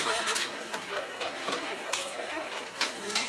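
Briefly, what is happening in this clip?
Office photocopier running a copy cycle.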